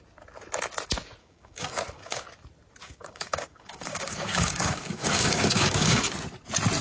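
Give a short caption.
Split kindling sticks knocking and clattering as they are laid into a rusty steel barrel fire pit, as scattered sharp knocks.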